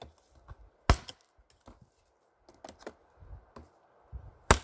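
Becker BK9 big knife chopping a dry dead limb laid across a wooden stump: two sharp chops, about a second in and near the end, with lighter knocks between.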